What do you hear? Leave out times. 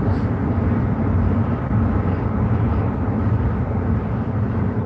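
A steady low rumble of background noise, with a few faint clicks over it.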